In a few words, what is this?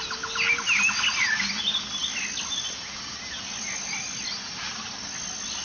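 birds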